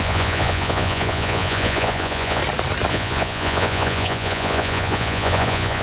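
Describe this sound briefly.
Steady rain falling: a constant hiss with scattered sharp drop ticks.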